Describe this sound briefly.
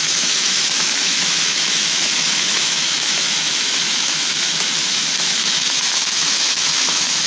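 Liquid nitrogen boiling off in a shallow tray.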